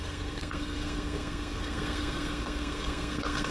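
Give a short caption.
Cardboard trading-card hobby box being handled and pried open: a few soft taps and scrapes.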